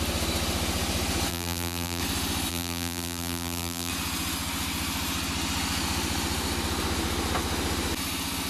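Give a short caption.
Large band saw running with a steady hum, its blade sawing lengthwise through a small teak log with a continuous hiss.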